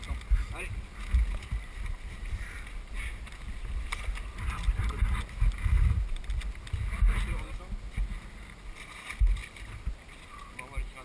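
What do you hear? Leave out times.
Indistinct talking from several people nearby, over repeated low thumps and rumble of wind and movement on a helmet-mounted camera's microphone.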